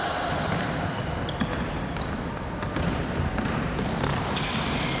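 Basketball game on an indoor court: a ball bouncing on the floor and sneakers squeaking in short high-pitched chirps as players run, over a steady background of hall noise.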